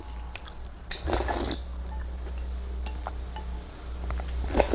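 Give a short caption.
Close-miked mouth sounds of a person eating rice porridge and spicy fermented tofu: soft chewing and small clicks.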